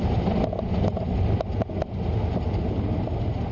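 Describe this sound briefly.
Cessna 150's four-cylinder Continental O-200 engine and propeller through a landing.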